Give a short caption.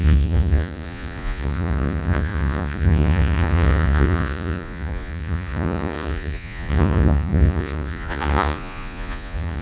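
Wind rushing over the camera microphone and the rumble of a mountain bike rolling fast down a dirt trail, swelling and easing in gusts.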